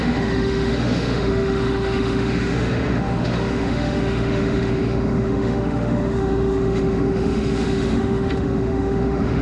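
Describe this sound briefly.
Mini excavator's diesel engine running steadily under the operator, with a steady tone over it while the boom and bucket are worked.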